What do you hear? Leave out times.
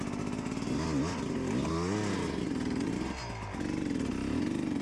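Dirt bike engine revving up and down unevenly, its pitch rising and falling as the throttle is worked over rough, steep ground.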